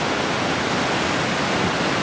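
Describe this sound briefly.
Swollen, silt-laden river in flood rushing past in a steady, loud roar of churning water.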